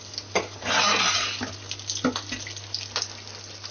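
Sesame-crusted sea bream fillet gently frying in hot oil in a non-stick pan: a quiet, steady sizzle that swells briefly about a second in, with a few light clicks.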